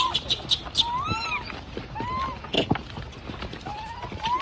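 Wild macaques giving short coo calls, about six of them, each rising and then falling in pitch, with scattered clicks and rustles between them.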